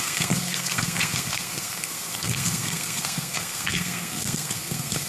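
Pages of a Bible being leafed through close to a handheld microphone: faint, irregular soft taps and paper rustles.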